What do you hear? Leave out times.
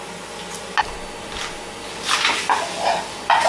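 A metal spoon clinking and scraping against a pan of caramel.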